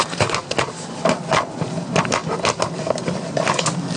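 Handling noise as the camera is moved down and set in place over a table: a scatter of irregular light clicks and taps.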